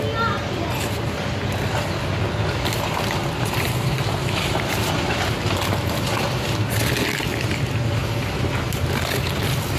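Dirt being poured into a laundry hamper lined with garden cloth: scattered soft rustles and patters of soil landing on the fabric, a little busier about two-thirds of the way in, over a steady low hum.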